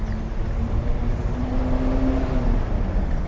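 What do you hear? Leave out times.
City street ambience: a steady low rumble of traffic.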